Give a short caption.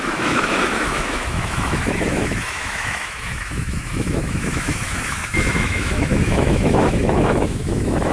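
Wind buffeting the microphone.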